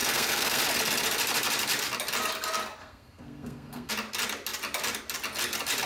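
Multi-needle commercial embroidery machine stitching with a fast, even rapping rhythm. About two and a half seconds in it stops for roughly a second, gives a few separate clicks, and starts stitching again near the end.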